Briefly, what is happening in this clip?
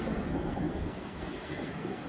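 Freight train's covered hoppers and tank cars rolling past, a steady rumble of steel wheels on rail.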